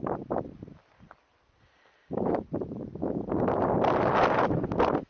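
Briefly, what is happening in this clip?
Strong wind buffeting the camera microphone in gusts.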